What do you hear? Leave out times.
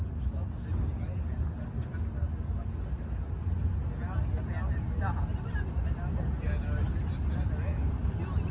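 Open-top 1934 Blackpool boat tram running along its rails, a steady low rumble throughout.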